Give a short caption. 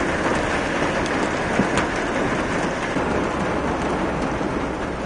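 Heavy rain pouring steadily onto a wet road.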